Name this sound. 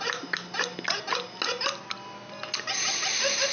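toddler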